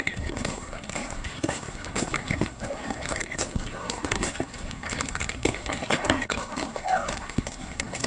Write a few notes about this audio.
Sound recording by Zachary Roberts and Alicia Roberts. Walking to see the bison exhibit, Ouabache State Park, Bluffton, IN. Recorded at an Arts in the Parks Soundscape workshop at Ouabache State Park, Bluffton, IN. Sponsored by the Indiana Arts Commission and the Indiana Department of Natural Resources.